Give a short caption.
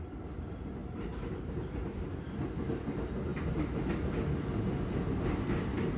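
New York City Subway train running in the station.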